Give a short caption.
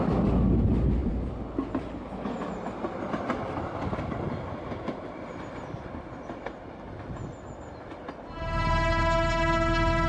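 Swedish Y7 railcar running past, its wheels clicking over the rail joints.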